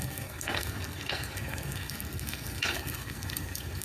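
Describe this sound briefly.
Oil sizzling steadily as rice-paper and fish-cake sandwiches deep-fry in an aluminium wok, with frequent sharp clicks and taps of wooden chopsticks turning the pieces against the pan.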